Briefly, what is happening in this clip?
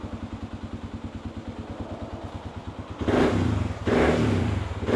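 Kawasaki D-Tracker's carbureted single-cylinder four-stroke engine idling with a steady, even pulse.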